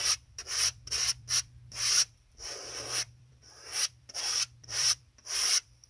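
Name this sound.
paint strokes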